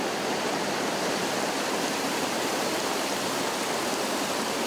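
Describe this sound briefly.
Water from a burst water main rushing and cascading over a kerb and down a landscaped slope.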